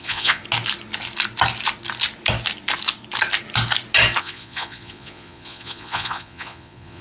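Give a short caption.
A metal utensil mashing and stirring a wet cottage cheese, apple and egg mixture in a ceramic bowl.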